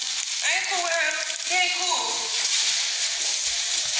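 A high voice in a few short phrases over a steady hiss; the hiss carries on alone for the last second or two.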